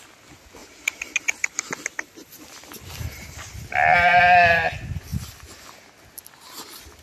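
A sheep bleating once, one wavering call about a second long near the middle, with a low rumble under it. Earlier comes a quick run of sharp clicks.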